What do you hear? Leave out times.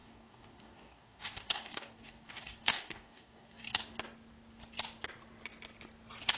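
Sharp scissors snipping through the wrapped loops of chunky yarn on a plastic pom-pom maker.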